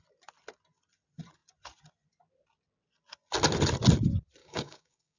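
A caged pigeon flapping its wings: a loud flurry of about a second roughly three and a half seconds in, followed by a short second flutter. A few faint clicks and scratches, like feet and feathers against the cage, come before it.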